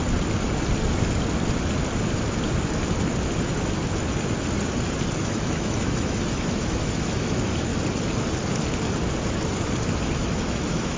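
Rainwater running and splashing down a rock cliff face in thin falls, over the steady low rumble of rough sea surf.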